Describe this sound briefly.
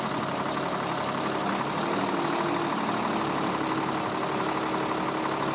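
Diesel engine of a Sterling L8500 dump truck running steadily while the hydraulic hoist lowers the dump body.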